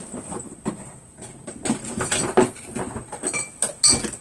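Small objects being handled and moved about on a workbench: faint scattered clicks, taps and scrapes, with two sharper knocks near the end.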